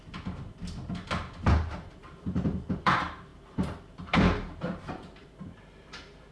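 Irregular clicks and knocks as the power supply is lifted out of a Thomson TO9 computer's case, with two louder knocks about three and four and a half seconds in.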